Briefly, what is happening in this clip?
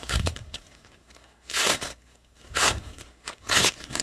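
Plastic packaging wrap being torn and pulled open by hand, in irregular bursts of tearing and crinkling.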